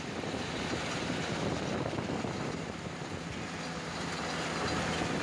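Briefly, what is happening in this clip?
Combine harvester running steadily under way.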